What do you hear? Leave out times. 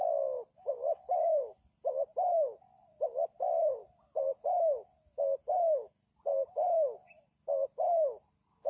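Spotted dove cooing.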